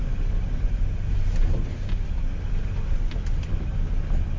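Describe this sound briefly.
A 4x4's engine running steadily at low revs, heard from inside the cab as it crawls along a rutted dirt lane, with occasional light knocks and rattles over the bumps.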